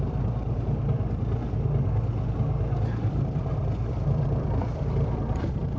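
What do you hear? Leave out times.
A boat's engine running steadily, a low, even hum.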